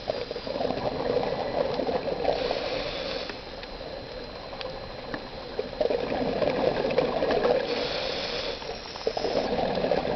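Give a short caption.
Scuba diver breathing through a regulator underwater: a short hiss on each inhale.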